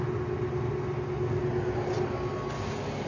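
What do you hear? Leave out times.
Steady low mechanical hum with a thin, even tone above it, holding level throughout.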